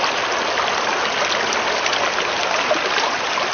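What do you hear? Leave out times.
Shallow creek running over stones, a steady babble of water.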